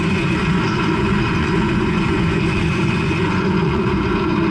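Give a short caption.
Sherp amphibious ATV's diesel engine running steadily under load as it drives over snow, heard from beneath the hull.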